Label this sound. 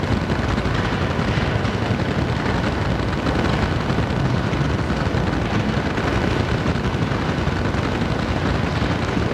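room tone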